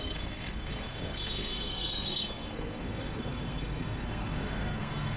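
Steady low rumble and hum of background machinery with a thin high-pitched whine running through it, and a faint high tone sounding briefly about one and a half seconds in.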